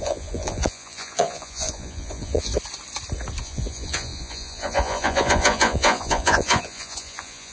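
Scattered knocks and clicks from handling a gas grill and the frying pan on its side burner, with one sharp knock about half a second in and a denser patch of crackling later on.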